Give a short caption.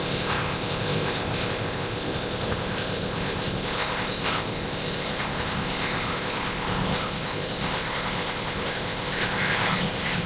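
Oxy-acetylene torch flame hissing steadily while brazing build-up onto a worn clutch rod pin hole, over a steady low hum.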